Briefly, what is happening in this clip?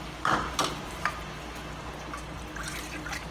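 Chicken pieces sizzling in a hot frying pan.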